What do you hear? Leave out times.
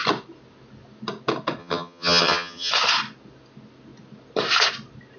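Kitchen handling noises as a tomato slice is dipped in beaten egg and pressed into cornmeal in bowls. There are several short scrapes and rustles.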